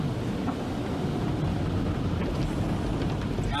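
Automatic car wash spraying water and foam over a vehicle, heard from inside the cabin as a steady rain-like rush over a low rumble.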